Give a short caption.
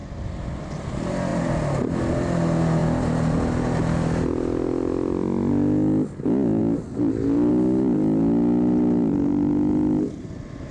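KTM 690 SMC R's single-cylinder engine under hard acceleration, its pitch climbing and falling back again and again as it runs through the gears, with several short throttle-offs where the sound briefly drops.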